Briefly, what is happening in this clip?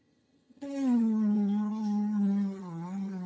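Small corded rotary tool whining as it bores through coconut shell, in three runs with short pauses between them. Its pitch sags and wobbles as the bit bites in. It is drilling drain holes in a coconut-shell soap dish so the water can run out.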